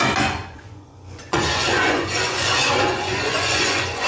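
Two sharp knocks, then water in a large pot bubbling at a rolling boil, a steady hiss that starts suddenly about one and a half seconds in.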